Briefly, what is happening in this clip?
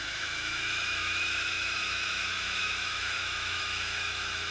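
Portable positive-pressure ventilation fan running, blowing air into a burning room.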